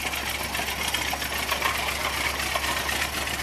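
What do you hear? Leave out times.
Ford Model T four-cylinder engine running with a fast, even beat as the vehicle drives slowly.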